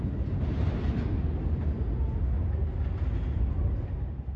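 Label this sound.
subway train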